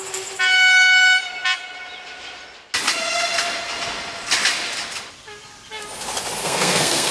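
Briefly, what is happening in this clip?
A montage of diesel train horns, a string of short blasts cut one after another, some sounding a single note and some a chord, with passing trains running by on the rails in between.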